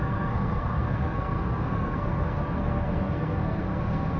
Soundscapes > Urban
AMBNaut-Summer Fort Morgan Ferry near edge, water, birds, afternoon QCF Gulf Shores Alabama Zoom H1n
near the starboard side of the Ferry between Dauphin Island and Fort Morgan, Alabama. Summer late afternoon, engines, passengers, seagulls, wind, waves.
engines, ferry, field-recording, seagulls, water, wind